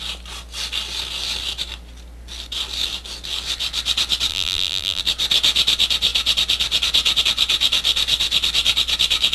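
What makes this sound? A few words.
sandpaper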